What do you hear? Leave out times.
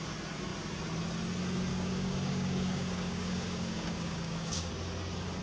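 Heavy diesel engine running steadily.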